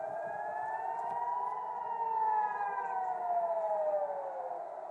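Civil defence air-raid siren wailing as a rocket-attack warning, with more than one siren sounding out of step. The main wail rises in pitch for about two seconds, then falls slowly and eases off near the end.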